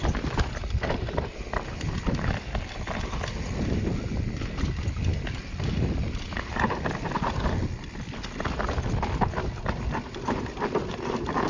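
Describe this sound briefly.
Mountain bike descending a rough dirt singletrack at speed: a continuous rushing noise of tyres on dirt and rock, with the bike knocking and rattling over bumps.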